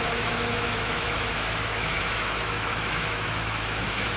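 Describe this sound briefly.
Tractor engine running steadily under load while pulling a hay baler that is picking up and baling hay, the baler's machinery churning along with it.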